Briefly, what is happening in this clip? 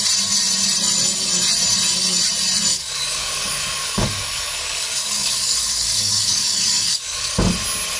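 A power tool cutting, running continuously with a few brief dips.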